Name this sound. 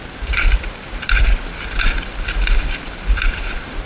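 footsteps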